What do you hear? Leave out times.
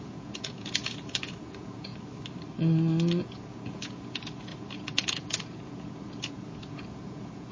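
Sparse, faint crinkly clicks from eating a SOYJOY almond-and-chocolate soy bar and handling its plastic wrapper.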